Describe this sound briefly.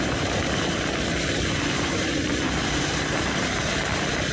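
Tiller-steered outboard motor running steadily at speed on an aluminum boat, under an even rush of wind and water.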